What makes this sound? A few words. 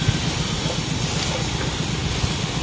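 background noise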